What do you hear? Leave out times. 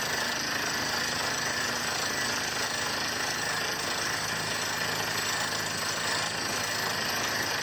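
Borewell drilling rig boring into the ground.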